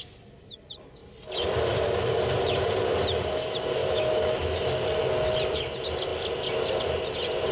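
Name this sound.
chick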